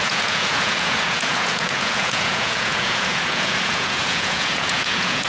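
Split firewood burning in a small folding fire pit: the fire crackles and hisses steadily, with scattered sharp pops from the logs.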